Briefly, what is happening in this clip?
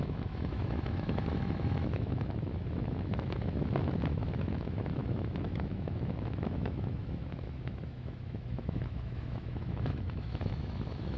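Kawasaki ER-6n's 649 cc parallel-twin engine running while riding, its note rising and falling a little with the throttle, with wind rushing over the phone's microphone.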